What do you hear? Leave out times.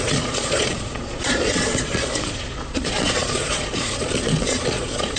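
Wooden spoon stirring and scraping through melting butter, demerara sugar and golden syrup in a stainless steel saucepan, as the butter melts and the sugar starts to dissolve.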